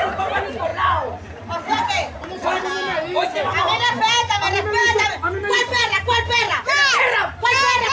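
Several people talking and calling out at once, their voices overlapping, with higher-pitched voices near the end.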